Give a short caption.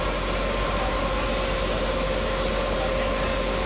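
Fire engine's engine and water pump running steadily: a heavy rumble with a constant whine over it.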